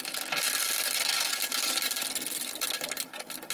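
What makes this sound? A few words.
metal parts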